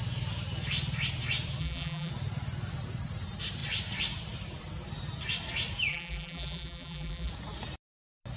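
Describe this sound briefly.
Forest ambience.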